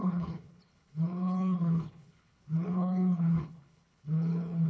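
A lion roaring in a series of calls, each about a second long, about one every second and a half. The last call cuts off abruptly.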